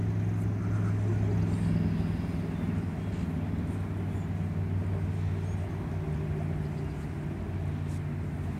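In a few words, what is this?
engine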